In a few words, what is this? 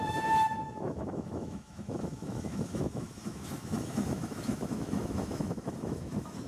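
steam locomotive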